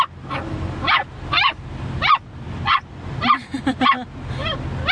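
Mountain Cur puppy barking in short, high yips, about ten of them at roughly two a second, over a steady low engine hum from the vehicle.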